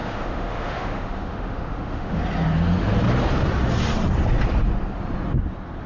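Ford F-150's 3.5L EcoBoost twin-turbo V6 heard from inside the cab pulling under acceleration, engine note rising, with turbo whistle brought out by a dual cold air intake. About three and a half seconds in there is a loud hissing rush of air, typical of the TurboSmart blow-off valve venting. About a second later comes a single sharp knock, and the engine sound eases off.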